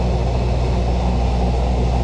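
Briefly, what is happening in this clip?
Steady cockpit drone of a Bombardier Dash 8-100 in flight: its twin turboprop engines and propellers running evenly. It is a stack of low hums with a faint higher whine above them.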